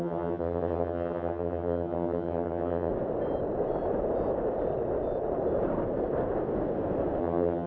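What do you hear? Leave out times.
Steady, loud rush of wind buffeting the camera's microphone as a tandem paraglider flies through the air.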